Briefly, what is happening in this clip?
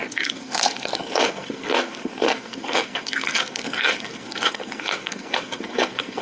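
A person chewing crunchy food close to the microphone.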